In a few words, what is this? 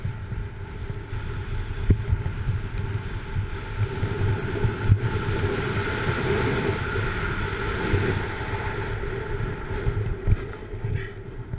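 wind noise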